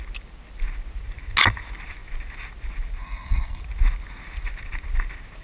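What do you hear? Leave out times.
Hurried footsteps crunching and rustling through dry scrub and leaf litter.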